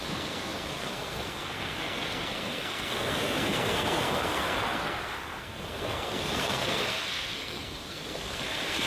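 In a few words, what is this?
waves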